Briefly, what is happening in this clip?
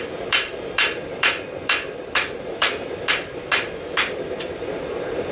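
Blacksmith's hand hammer striking a hot bar held in tongs on an anvil.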